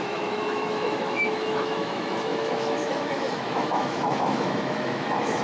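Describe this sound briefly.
JR Kyushu 305 series electric train running, heard from inside the motor car.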